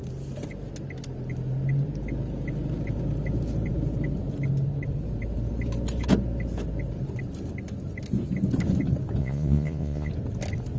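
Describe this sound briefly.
Car cabin while driving on wet streets: a steady low engine and road rumble.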